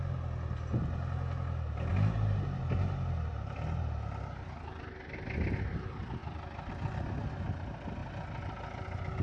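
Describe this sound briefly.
Farm tractor's diesel engine running hard under load as it tows a pickup truck by a chain out of a muddy ditch.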